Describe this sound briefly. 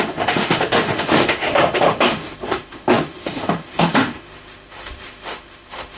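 Paper and cardstock scraps rustling and clattering as they are rummaged through.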